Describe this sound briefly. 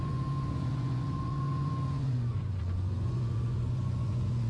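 Custom Chevrolet convertible's engine running, brought up from idle to a steady higher speed and held there for long stretches. It eases off briefly.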